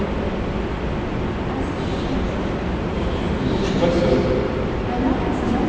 Ambiance Hall - Radio France
Ambiance from the main hall at Radio France, it was friday afternoon
france, hall, radio